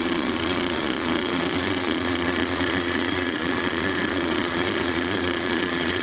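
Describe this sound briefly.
Caterpillar 385B L excavator's diesel engine running steadily as the machine digs and swings rock, with no clear impacts from the bucket.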